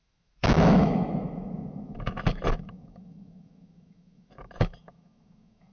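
A single shotgun shot about half a second in, loud and sudden, its report dying away over the next second or so. It is followed by a few sharp knocks close together around two and a half seconds in and one more about four and a half seconds in.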